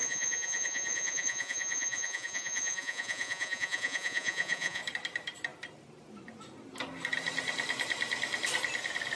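Metal lathe running with a driveshaft spinning in its chuck: a steady high whine that pulses at a fast, even beat of about six a second. Past the middle the whine fades for about a second and a half, then comes back at full strength.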